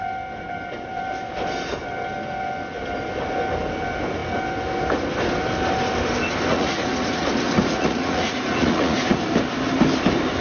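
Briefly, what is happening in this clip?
Railway level-crossing warning bell ringing while a Kotoden 1100-series electric train approaches, its running noise swelling.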